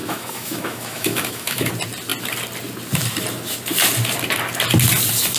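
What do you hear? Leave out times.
Computer keyboard being typed on: faint, irregular clicking of keys.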